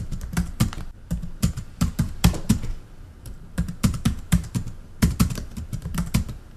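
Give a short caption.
Typing on a computer keyboard: quick runs of keystrokes broken by short pauses, with a few strokes louder than the rest.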